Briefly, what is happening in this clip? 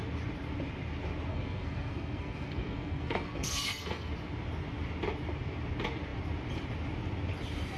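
Indian Railways passenger train of blue coaches running past on the next track.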